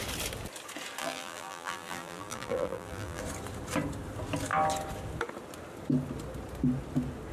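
Raw potato slices laid one by one into a large oiled aluminium pot: scattered soft taps and light metallic clinks against the pot, one ringing briefly about halfway through.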